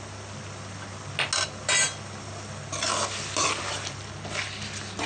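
Metal spoon stirring a simmering potato gravy in a metal kadai, scraping against the pan in a few short strokes, about one and a half seconds in and again around three seconds in, with light clinks near the end.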